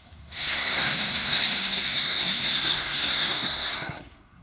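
Small 'Tolle Biene' youth firework burning with a loud, steady hiss that starts about half a second in and dies away after about three and a half seconds.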